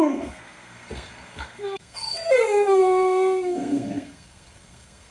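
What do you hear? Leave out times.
Samoyed howling.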